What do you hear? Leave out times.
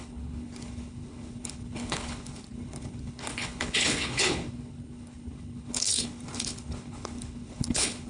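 Crinkling and rustling of clear plastic wrapping and the thin printed wings of rubber-powered ornithopter toys being handled, with scattered small clicks from their plastic fittings.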